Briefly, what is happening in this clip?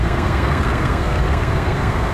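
Airbus A340-600's four Rolls-Royce Trent 500 jet engines running at taxi power as the airliner turns onto the runway, a steady low rumble.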